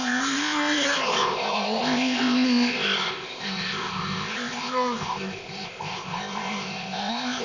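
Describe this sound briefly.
Small two-stroke gas engines of two large-scale RC dirt-oval cars running hard.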